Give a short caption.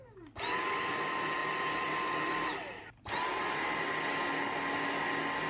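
Cordless stick vacuum switched on and off in short bursts.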